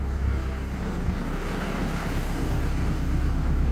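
Kubota KL380's naturally aspirated four-cylinder diesel engine idling steadily.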